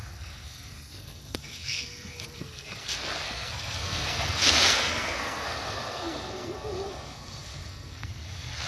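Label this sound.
ocean waves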